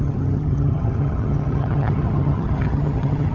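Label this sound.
EV charger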